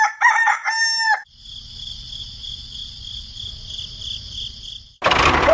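A rooster crows one cock-a-doodle-doo, followed by a steady high-pitched insect-like trill over a faint low rumble. Near the end a louder burst of chicken clucking comes in.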